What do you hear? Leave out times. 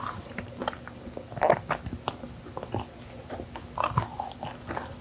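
Close-miked biting and chewing of a chocolate-coated marshmallow cookie: irregular sticky, wet mouth sounds with occasional crunches.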